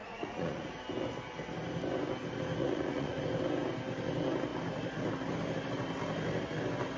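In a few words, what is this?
hand mixer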